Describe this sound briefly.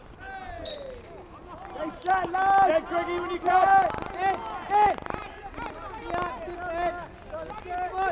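Players on a field hockey pitch shouting short, repeated calls, with sharp clacks of hockey sticks striking the ball in between.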